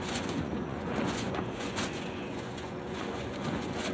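Close-up mouth sounds of someone eating a frozen popsicle: a run of short wet clicks and smacks from biting and chewing, over a faint steady hum.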